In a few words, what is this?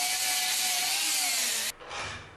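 file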